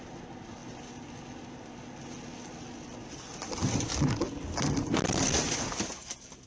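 Steady car interior driving noise, then about halfway through a series of loud crunching impacts with breaking and scattering sounds, loudest near the end, from a collision or debris striking the car.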